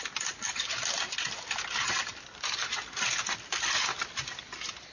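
Aluminium foil crinkling and crackling as a hand moves through it, in quick spells of dense crackle that fade out near the end.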